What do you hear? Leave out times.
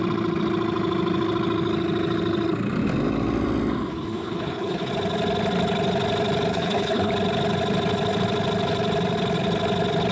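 Boat motor running steadily at low speed.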